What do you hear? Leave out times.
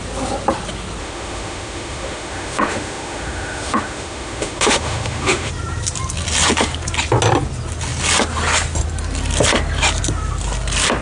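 Hands washing mud crabs and vegetables in bowls of water: water sloshing and trickling, with scattered knocks of shells and bowls.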